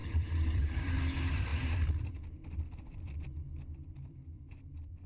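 BMW 130i's 3.0-litre straight-six engine running hard under load, with a loud rushing noise over it, heard from a camera mounted outside the car. About one and a half seconds in, the engine and the rushing drop off sharply, leaving a lower, quieter engine note with scattered knocks.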